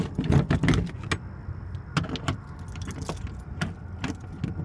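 Keys jingling and a metal padlock clicking against a door hasp as it is handled and locked, in a series of irregular sharp clicks.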